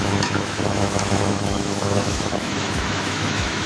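Stir-frying: pancit canton noodles and vegetables sizzling in a wok as a spatula tosses them, with a few light scrapes and a steady low hum underneath.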